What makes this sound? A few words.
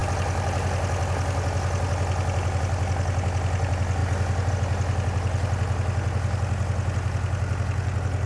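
track loader engine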